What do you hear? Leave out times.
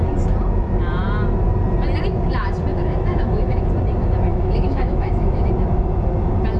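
Dubai Metro train running along its elevated track, heard from inside the car: a loud, steady rumble with a constant whine over it.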